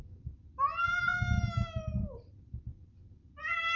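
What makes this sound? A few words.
cat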